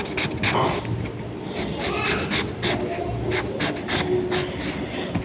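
Black marker pen scratching over paper in many short back-and-forth strokes, going over drawn lines again to thicken them.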